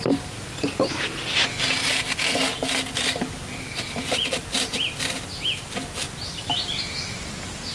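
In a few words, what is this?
knocking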